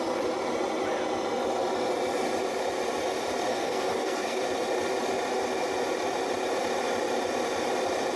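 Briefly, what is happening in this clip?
Tractor engine running loudly and steadily at a constant pitch, with no rise or fall in revs.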